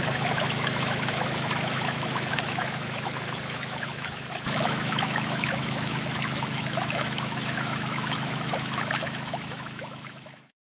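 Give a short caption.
Water gushing steadily from the outlet of a floating pump's layflat discharge hose onto grass, over the steady hum of the pump's small engine.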